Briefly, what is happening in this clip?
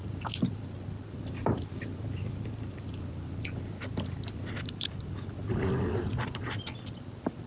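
Close, quiet eating sounds: chewing and lip-smacking on chocolate cookie ice cream, with sharp clicks and scrapes of a spoon in the ice cream cup.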